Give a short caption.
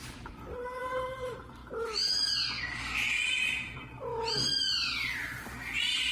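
Kitten meowing over and over.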